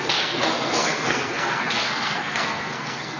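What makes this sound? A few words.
applause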